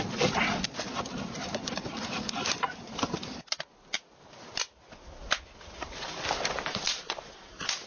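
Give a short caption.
Water trickling and sloshing from a garden hose into a plastic bucket, with scattered knocks and clicks from outdoor work.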